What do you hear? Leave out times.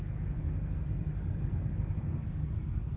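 Car driving, heard from inside the cabin: a steady low rumble of engine and tyres, with the engine hum drifting up and down in pitch. It grows louder.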